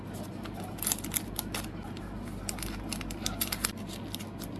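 Thin clear plastic photocard sleeves crinkling and crackling in the hands as a photocard is slid into a sleeve: many short, crisp clicks, over a low steady hum.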